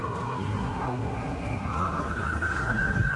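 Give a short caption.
An emergency vehicle siren in wail mode: one high tone climbs, holds at the top.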